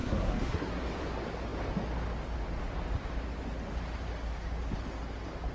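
Boat's engine running with a steady low rumble under the rush of water from its wake and wind on the microphone. The sound cuts off suddenly at the very end.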